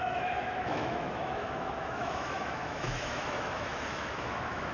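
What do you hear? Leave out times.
Indoor ice hockey arena during a youth game: distant voices of players and spectators calling out over a steady echoing rink hum.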